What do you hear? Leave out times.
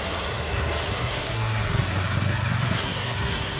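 Boeing 767 freighter's twin jet engines on landing approach and touchdown: a steady rushing jet noise with a low drone that rises and falls slightly, and a faint high whine on top.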